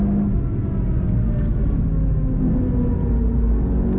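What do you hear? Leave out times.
VW Golf 7 GTI TCR's turbocharged 2.0-litre four-cylinder engine heard from inside the cabin, pulling hard at high speed, its note shifting in pitch a few times as the driver lifts and comes back on the throttle.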